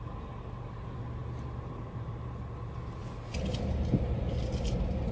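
Car engine and road rumble heard from inside the cabin, a low steady rumble that gets louder about three and a half seconds in, with a faint steady tone and a few light clicks after that.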